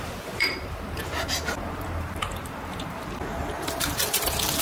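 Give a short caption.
Light clinks and taps of tableware.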